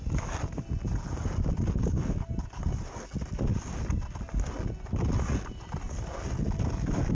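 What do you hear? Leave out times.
Wind buffeting the microphone in a heavy, uneven rumble, with irregular knocks and crunches of movement over hard-packed snow.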